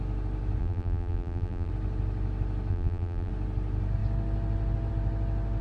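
Diesel engine of a Grove GMK5120B all-terrain crane running steadily, heard from the operator's cab. About four seconds in the hum shifts and a higher steady whine joins.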